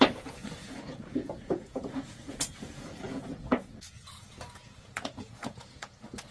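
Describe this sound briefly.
Scattered light taps and clicks from hand work with flatbread dough: a thin rolling stick against dough, board and iron griddle.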